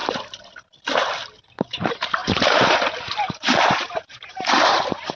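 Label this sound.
water splashing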